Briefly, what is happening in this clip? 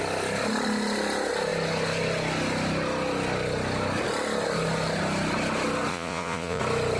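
Milwaukee M12 Hackzall (2420-20) cordless reciprocating saw with a wood blade.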